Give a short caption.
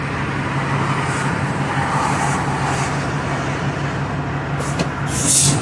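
Semi truck's diesel engine idling, heard inside the cab.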